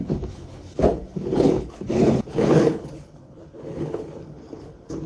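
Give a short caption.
Clear plastic storage containers and other kitchen items being handled and set down on a wooden countertop: irregular knocks, clatters and rubbing.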